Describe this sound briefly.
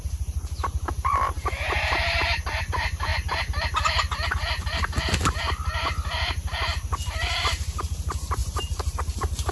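Chickens clucking.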